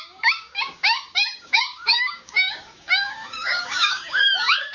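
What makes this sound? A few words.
puppy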